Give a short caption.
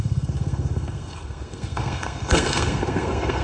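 Diwali firecrackers going off.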